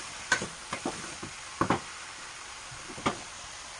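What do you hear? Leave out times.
Diced ridge gourd and brinjal sizzling in oil in an aluminium pressure cooker, with a metal spatula scraping and clinking against the pot at irregular intervals as they are stirred.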